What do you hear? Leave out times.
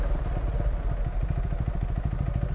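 KTM 390 Adventure's single-cylinder engine running as the motorcycle rides along, fairly steady with small shifts in revs, over a heavy low rumble.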